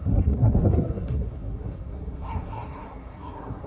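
Low gusts of wind buffeting the microphone through the first second or so, then voices talking in the background from about halfway through.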